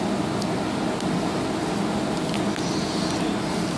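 Steady low background rumble with a few faint, sharp clicks as fingers handle a smartphone and fit a small plug-in adapter at its charging port.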